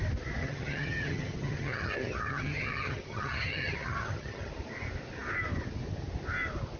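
Birds calling repeatedly, a run of short calls clustered from about a half to three and a half seconds in and a few more near the end, over a low background rumble.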